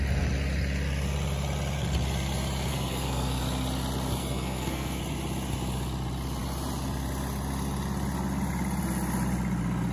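Small vintage grey farm tractor's engine running steadily while it tows a flatbed trailer, a little louder near the end.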